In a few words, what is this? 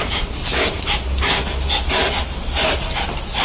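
dog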